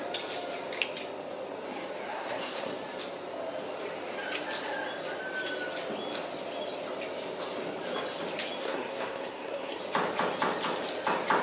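Water poured from a bucket splashing over a pig carcass onto a concrete floor, with a steady pulsed insect trill in the background; a quick run of sharper splashes comes near the end.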